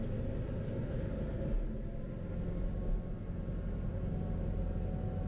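Fendt 412 tractor's diesel engine running steadily as a low drone, heard from inside the cab while it drives over the silage clamp.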